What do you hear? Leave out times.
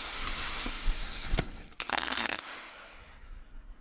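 A burning consumer firework effect with a loud, steady hiss of sparks, broken by a few sharp cracks.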